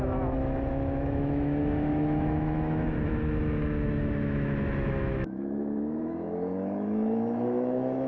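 Motorcycle engine running under load as the bike rides, its pitch rising slowly over a heavy rush of wind noise. About five and a half seconds in, the sound cuts abruptly to a quieter stretch, where the engine's pitch climbs steadily as the bike accelerates.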